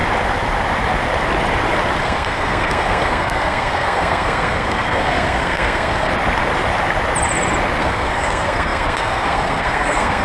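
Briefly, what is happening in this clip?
Steady rushing of a shallow creek running over stones.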